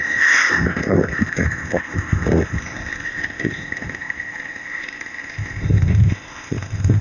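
Small nitro glow engine of an RC model airplane idling with a steady high whine while it taxis. Wind gusts buffet the microphone, and the engine sound drops away about six seconds in.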